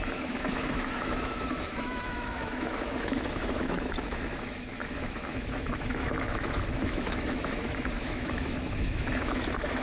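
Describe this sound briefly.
Mountain bike ridden along a dirt singletrack: tyres rolling on dirt and the bike rattling over bumps, with a steady hum underneath.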